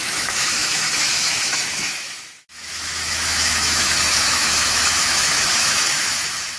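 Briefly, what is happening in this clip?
Food sizzling steadily as it fries in hot oil in a pan.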